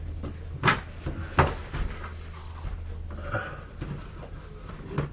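A steady low hum with a couple of sharp clicks or knocks about half a second in, then a few fainter scrapes and taps.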